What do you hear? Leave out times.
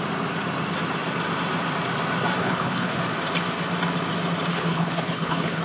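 Valtra tractor's diesel engine running steadily while it drives a rear-mounted Seppi mulcher, a continuous mechanical drone with a few faint ticks of debris.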